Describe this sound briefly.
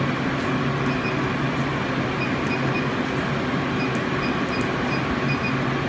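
Steady machine hum with several steady low tones over a hiss.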